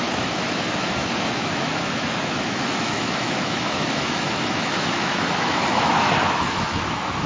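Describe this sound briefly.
Rushing water of the Çoruh river in spate, swollen by spring rains, pouring over concrete weir drops: a steady, loud rush that swells now and then.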